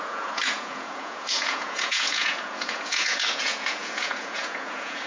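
Small plastic spatula spreading a thick cream face mask over skin: a dozen or so short, irregular sticky crackling scrapes.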